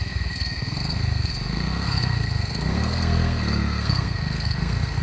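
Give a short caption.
Insects chirping in a steady, high, pulsing drone.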